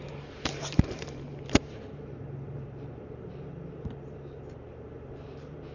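A few sharp computer mouse clicks, two of them loud and under a second apart near the start, over a steady low hum.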